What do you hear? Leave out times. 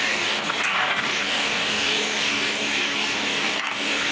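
Woodmaster planer/moulder running steadily at a loud, constant pitch.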